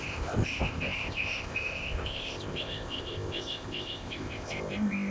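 A bird singing: short rapid trills repeated one after another, over a faint steady low hum.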